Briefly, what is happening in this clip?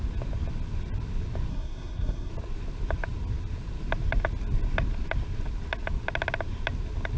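Wind buffeting the camera's microphone on a moving bicycle, a steady low rumble.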